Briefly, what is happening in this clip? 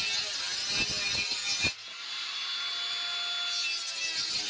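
Makita angle grinder cutting through a thin metal sheet: a loud, harsh cutting noise in stretches.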